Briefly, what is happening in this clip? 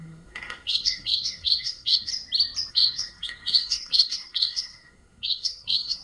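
White-rumped shama singing: runs of rapid, evenly repeated high notes alternate with loud, varied warbling phrases lower in pitch, with short pauses between phrases.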